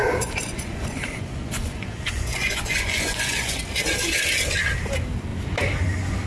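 Three sharp metallic clinks about two-thirds of a second apart near the end: a bottle knocking against an aluminium cooking pot. Before them there is a soft hiss lasting a couple of seconds.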